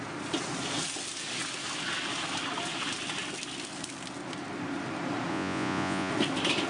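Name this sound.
wok burner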